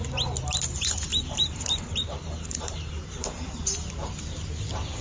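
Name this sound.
chicken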